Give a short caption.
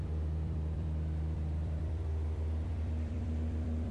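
Single-engine high-wing light airplane's piston engine and propeller running at full power through the takeoff roll and lift-off, heard from inside the cabin as a loud, steady drone.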